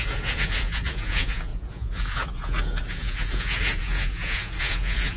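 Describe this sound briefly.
Soft round blending brush rubbing over cardstock in repeated quick strokes, buffing loose mica powder off heat-set gold stencil paste. The sound is faint.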